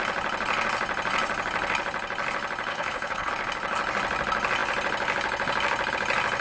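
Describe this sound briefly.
Bowman M101 model stationary steam engine running steadily under steam, a fast, even mechanical chatter of its cylinder and flywheel.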